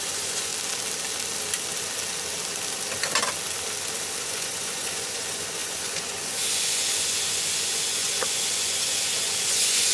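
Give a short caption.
Sliced onion and green chillies sizzling in a nonstick wok, stirred with a wooden spatula that makes scattered clicks and scrapes.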